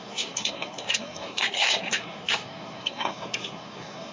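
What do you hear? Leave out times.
Trading cards and their packaging being handled.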